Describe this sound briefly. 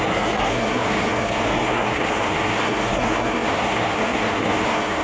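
Swollen, flooded river rushing through rapids and spilling over a low dam: a loud, steady roar of churning water.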